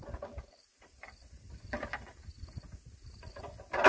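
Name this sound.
insect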